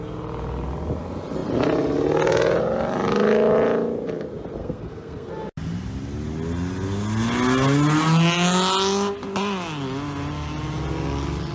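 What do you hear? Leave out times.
Cars accelerating away one after another, each engine revving up in a rising sweep as it pulls out onto the street; the first is a Ford Mustang.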